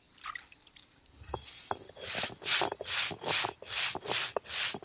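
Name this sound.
grinding stone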